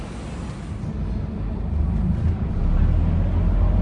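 Scania K230UB city bus's diesel engine heard from inside the cabin: a low rumble that grows steadily louder from about a second in as the bus gets under way.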